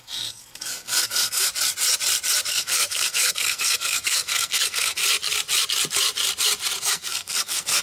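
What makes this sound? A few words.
bow saw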